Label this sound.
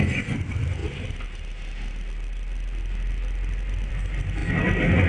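bus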